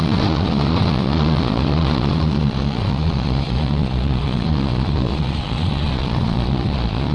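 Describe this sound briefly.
Strong wind buffeting the microphone over the rush of choppy sea surf breaking.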